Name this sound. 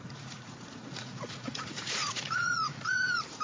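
puppy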